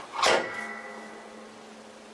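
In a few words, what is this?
drill chuck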